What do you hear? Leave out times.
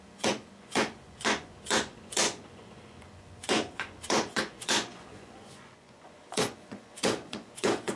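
Fret hammer tapping fret wire into the slots of a guitar's fingerboard extension: sharp, ringing taps in quick runs of several strokes, with short pauses between runs.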